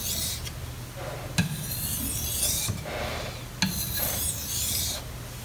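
ESEE-3MIL knife blade stroked back and forth on a Suehiro Debado whetstone in polishing passes: a faint hissing scrape, about three strokes, two of them starting with a light tick as the edge sets down on the stone.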